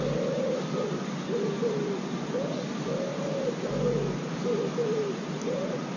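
A pigeon cooing, a run of repeated low, soft notes over a steady background hiss.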